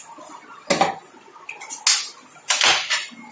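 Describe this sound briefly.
A few sharp clicks and light knocks of small plastic items handled on a benchtop as a marker pen and a bottle are picked up for labelling.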